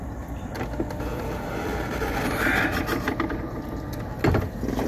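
Jobo ATL2 Plus rotary film processor running: a steady low motor hum with a few mechanical clicks about a second in, and a sharp knock about four and a half seconds in.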